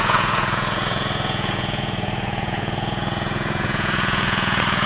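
Small engine of a walk-behind power tiller running steadily under load as it tills the soil. It gives a constant drone with a fast, even firing pulse.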